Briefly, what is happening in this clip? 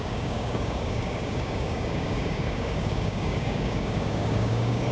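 Vehicle driving on an unsealed red dirt road, heard from inside the cabin: steady loud tyre and road noise over a low engine drone.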